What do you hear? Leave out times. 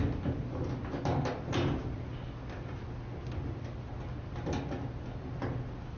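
Scattered small clicks and knocks of metal being handled at a dryer's electrical terminal block as the power-cord wires are fitted to the terminal screws.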